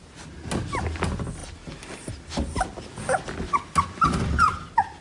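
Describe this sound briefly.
Seventeen-day-old Labrador puppies whimpering and squeaking.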